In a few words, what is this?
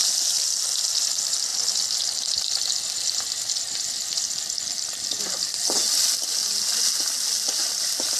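frying onions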